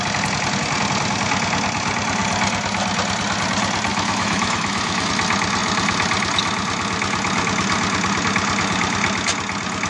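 Small DC motors of a homemade toy tractor whirring steadily as it drives over dirt, with a fast, even rattle.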